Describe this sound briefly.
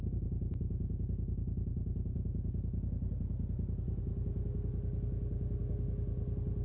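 A Polaris RZR Turbo side-by-side's engine idling steadily with an even, rapid low pulse.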